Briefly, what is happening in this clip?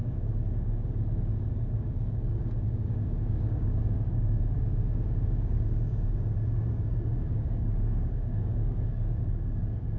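Scania truck's diesel engine running at a steady cruise, heard from inside the cab.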